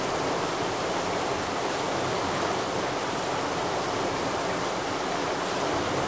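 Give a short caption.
Rushing stream, a steady even water noise.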